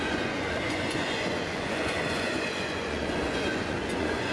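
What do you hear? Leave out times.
Double-stack intermodal train of container well cars rolling past at speed: a loud, steady rush of steel wheels on rail with a rhythmic clickety-clack over the rail joints and a wavering high squeal from the wheels.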